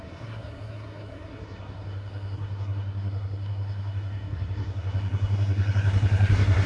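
Freight train hauled by two locomotives approaching: a low, steady engine hum that grows steadily louder, with the rushing noise of wheels on rails building in over the last two seconds.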